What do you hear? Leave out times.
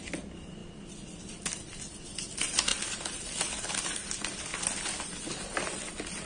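Fingers crushing soft reformed gym chalk chunks into powder: a steady stream of irregular crisp crunches and crumbling.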